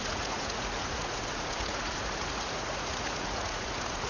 Pačkėnai, Lithuania, rain in the forest
sitting in the forest. drizzle.
Utenos apskritis, Lietuva, 18 February 2020